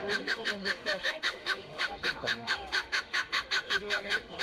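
Helmeted guineafowl calling: a fast, harsh rattle of sharp notes, about six a second, kept up without a break.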